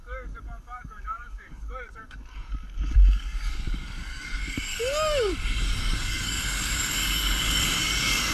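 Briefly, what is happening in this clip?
Zipline trolley pulleys running along the steel cable during a ride.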